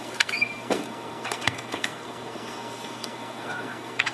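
Debit card payment terminal in use at a shop counter: a few sharp key clicks and a short high beep about half a second in, over a steady low hum, with another cluster of clicks near the end.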